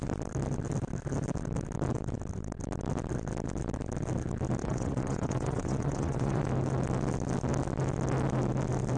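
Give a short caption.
Motorcycle engine running at a steady cruise under heavy wind and road noise, heard from a camera mounted on the moving bike.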